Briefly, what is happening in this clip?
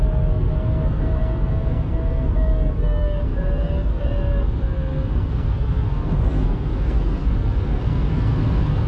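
Steady rush of airflow in a glider cockpit.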